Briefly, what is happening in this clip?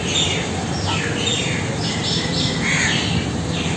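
Birds chirping: many short, quick, falling chirps that overlap through the whole stretch, over a low steady background noise.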